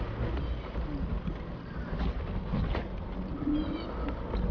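Low, steady rumble of wind on the microphone and rolling noise as an e-bike sets off, with a few sharp clicks and short high bird chirps about three and a half seconds in.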